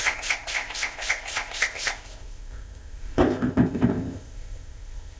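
Makeup setting spray's pump-mist bottle spritzed rapidly, about four short hissing sprays a second, stopping a little over two seconds in. A single louder knock follows about a second later.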